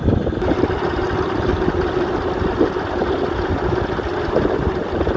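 Fordson Model N tractor's four-cylinder engine running steadily under load, pulling a plough through the soil.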